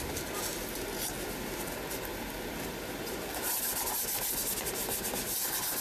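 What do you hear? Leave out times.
Hands rubbing a glued strip of torn paper flat onto a paper journal page.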